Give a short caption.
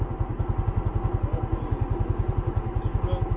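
Mondial 100 cc scooter engine idling, a steady, even pulse.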